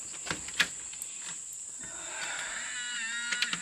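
Steady high-pitched drone of insects calling in the trees, with a couple of sharp taps in the first second and a brief high vocal sound near the end.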